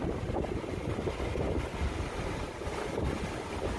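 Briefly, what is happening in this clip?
Outdoor city background: a steady rumble of traffic with wind buffeting the microphone. It turns more uneven.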